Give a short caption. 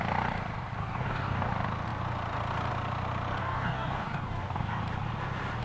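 Benelli TRK 502's parallel-twin engine running steadily while climbing a loose dirt trail, with road and wind noise under it.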